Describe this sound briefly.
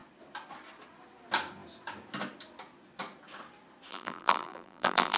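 Hard plastic clacks and knocks from a toilet's plastic bidet spray unit being pressed and fitted back onto the ceramic bowl rim.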